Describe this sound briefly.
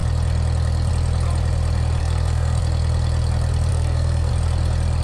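Cessna 172S's four-cylinder Lycoming piston engine and propeller, heard from inside the cabin, running with a steady, unchanging low drone.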